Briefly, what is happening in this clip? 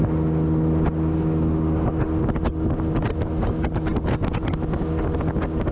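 Outboard motor of a homemade polyethylene jetboat running steadily at speed on the water.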